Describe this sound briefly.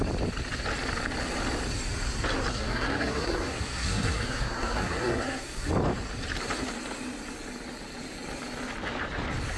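Mountain bike riding fast down a gravel and dirt trail: wind rumbling on the microphone, tyres crunching over gravel and the bike rattling over bumps.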